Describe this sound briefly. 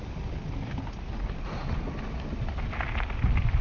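Wind buffeting an action-camera microphone, mixed with the rattle and tyre noise of a mountain bike riding down a trail, with scattered sharp clicks.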